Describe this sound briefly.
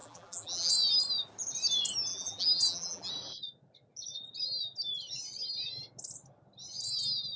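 Small songbirds singing and chirping almost without pause in a rapid, jumbled warble of high notes.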